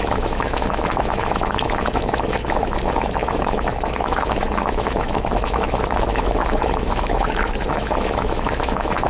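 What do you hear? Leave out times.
Liquid bubbling and crackling densely and evenly, like water at the boil.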